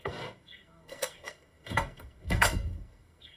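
Kitchen clatter: dishes and utensils knocked and set down on a countertop, a string of sharp knocks and clinks with the loudest two, heavier ones, about one and a half and two and a half seconds in.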